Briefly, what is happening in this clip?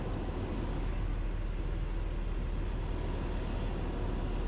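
Heavy tow truck's diesel engine running steadily at low revs while the truck reverses slowly, heard from inside the cab.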